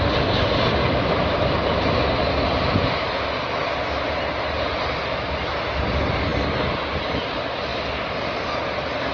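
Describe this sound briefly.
Freight cars rolling across a steel railway bridge overhead: a steady rumble and rush of wheels on rail.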